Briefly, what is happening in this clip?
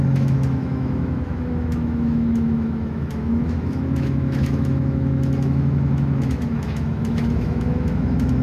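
Bus engine and drivetrain heard from inside the passenger saloon while the bus is under way.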